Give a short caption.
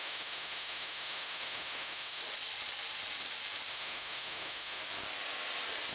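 Homemade spark-gap Tesla coil running, its spark discharges making a steady, loud hissing crackle.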